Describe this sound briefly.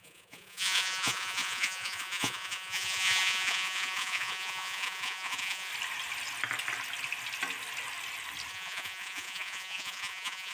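Tofu cubes hitting hot oil in a wok.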